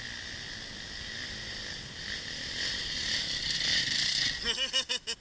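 A Honda CRF dirt bike rides up the trail and passes close about four seconds in, the loudest moment, over a steady high-pitched chorus of insects. A rapid, regular pulsing follows in the last second.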